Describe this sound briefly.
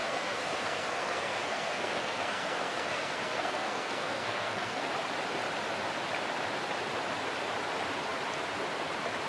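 Steady rush of water from a small waterfall and the rocky stream below it, splashing over stones without change.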